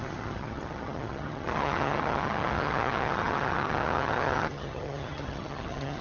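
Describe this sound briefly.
City street sound cut together from several short clips: traffic noise and background voices.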